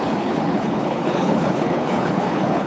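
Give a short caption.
Chicago "L" rapid-transit train car running on its rails, heard from inside the car: a steady, even running noise of wheels and car body.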